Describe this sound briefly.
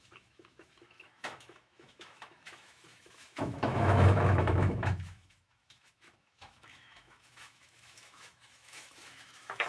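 Close-miked eating of sauced fried chicken: chewing and mouth sounds with light chopstick and dish taps.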